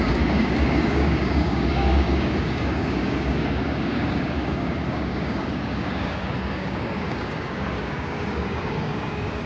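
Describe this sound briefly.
Munich U-Bahn trains running through an underground station.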